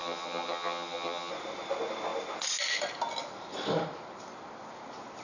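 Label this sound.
BB pistol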